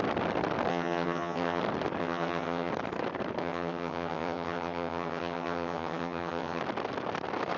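Offshore powerboats running at speed across a lake: a loud, steady rushing noise of engines and spray.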